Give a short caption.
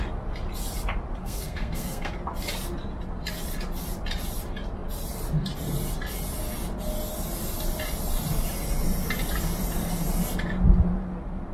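Aerosol spray-paint can hissing in many short bursts.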